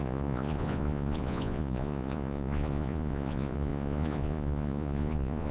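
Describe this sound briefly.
Shallow sea water washing and lapping at the shore, with wind buffeting the microphone.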